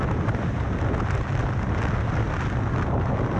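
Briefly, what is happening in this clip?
Strong wind blowing across the camera microphone, a loud, steady, low rush of noise.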